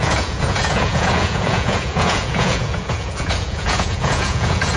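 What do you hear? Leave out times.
Freight train of tank cars and covered hoppers rolling past close by: a loud, steady low rumble of steel wheels on rail, with continual clicking and clacking as the wheels pass over the track.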